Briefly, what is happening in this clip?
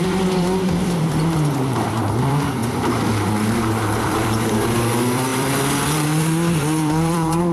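Rally car engine under load.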